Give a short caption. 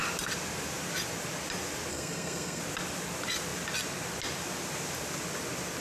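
Knife chopping cilantro on a wooden cutting board.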